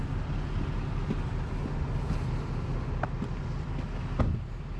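Truck engine idling steadily, with a couple of sharp clicks, the louder one a little over four seconds in.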